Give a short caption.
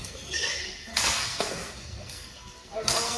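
Voices talking in a large echoing sports hall, broken by several sharp hits that fit badminton rackets striking shuttlecocks.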